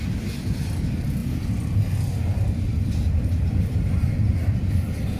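Double-stack container freight train rolling past close by: a loud, steady low rumble of steel wheels on the rails.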